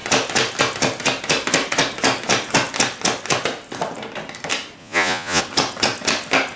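A tarot deck being shuffled in the hands: a quick run of card-on-card slaps, about five or six a second, with a short break about four and a half seconds in.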